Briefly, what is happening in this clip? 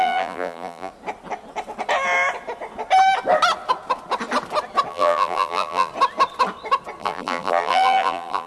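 Chickens clucking and calling.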